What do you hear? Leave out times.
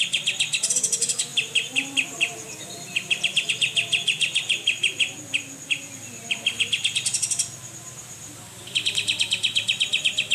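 Cucak jenggot (grey-cheeked bulbul) giving its 'besetan' call.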